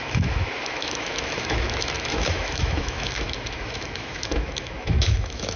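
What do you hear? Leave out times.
Clear plastic shrink wrap crinkling and crackling as it is peeled off a boxed book set, with sharp crackles throughout and a few soft thuds from handling the box.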